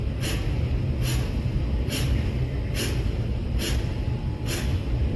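Kapalbhati pranayama breathing: a woman's sharp, forceful exhalations through the nose. There are seven short puffs, evenly spaced at a little under one a second.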